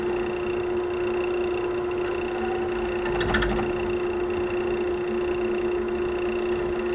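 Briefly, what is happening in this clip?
Central Machinery wood lathe running at a steady speed with a steady motor hum, while a cutter held in locking pliers turns down a spinning brass pen centre band.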